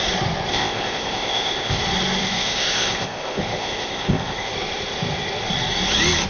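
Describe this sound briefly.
Redcat RDS RC drift car's electric motor and drivetrain whining close to an onboard camera, with the pitch gliding up each time it is throttled, several times over.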